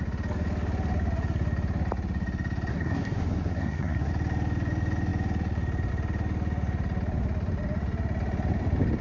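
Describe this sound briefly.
Small farm vehicle engine running steadily at low revs while driving slowly behind a herd of cattle.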